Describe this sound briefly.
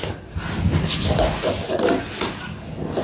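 Red plastic party cups tapping and clicking against each other and the glass tabletop as a cup pyramid is taken down and nested back into stacks: a string of light, irregular clacks.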